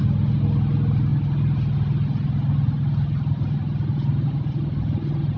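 A steady low engine hum, as of an engine idling, holding an even pitch throughout.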